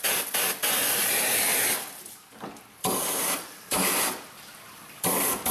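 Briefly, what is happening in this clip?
An air-and-water flush gun blasts compressed air and water through the engine's open coolant passages, hissing and spraying in bursts as the trigger is pulsed on and off many times.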